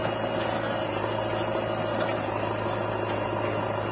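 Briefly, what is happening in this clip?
Diesel engines of a farm tractor and a JCB 3DX backhoe loader running at idle, a steady low hum.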